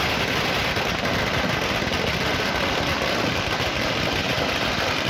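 Ground firecrackers burning on a street: a loud, continuous crackling hiss of sparks and small pops that holds steady throughout.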